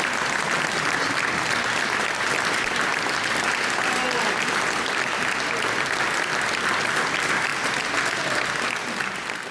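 Audience applauding steadily with dense, irregular hand claps, fading out near the end.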